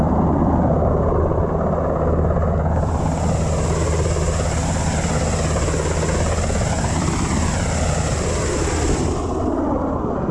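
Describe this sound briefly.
UH-60 Black Hawk helicopter hovering overhead, a steady heavy rotor drone with a high turbine whine that fades in and out several times.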